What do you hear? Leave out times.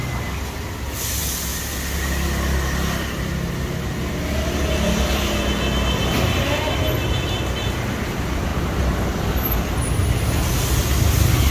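Steady low rumble of street traffic.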